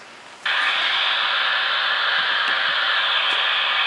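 Steady static-like hiss from a smartphone's speaker, starting abruptly about half a second in and holding level: the spirit-board game app's background sound while it waits for the next letter.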